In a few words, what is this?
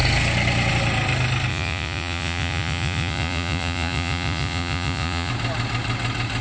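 engine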